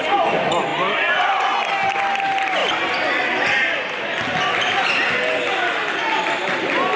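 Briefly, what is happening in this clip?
Live basketball game sound on a hardwood gym floor: a basketball bouncing, sneakers squeaking in many short squeals as players cut and stop, and players' and spectators' voices in a large hall.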